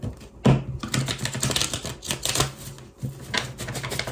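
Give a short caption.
A deck of tarot cards being shuffled by hand.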